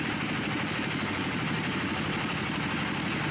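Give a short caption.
Band sawmill running steadily, its blade cutting through teak wood.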